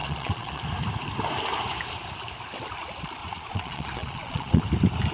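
Water splashing as a dense school of fish thrashes at the surface: a steady rush of water with many small, irregular splashes and a few louder ones near the end.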